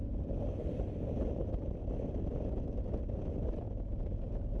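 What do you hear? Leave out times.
Honda VTX1300C's liquid-cooled V-twin engine running steadily while riding, under a constant low rush of wind and road noise.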